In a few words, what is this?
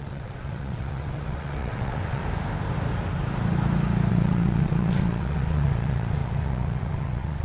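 vehicle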